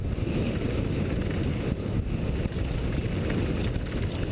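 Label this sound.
mountain bike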